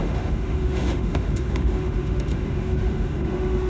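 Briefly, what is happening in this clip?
Steady low background hum with a faint constant tone, broken by a handful of small sharp clicks from a toggle switch's plastic body, metal parts and screw being handled during reassembly.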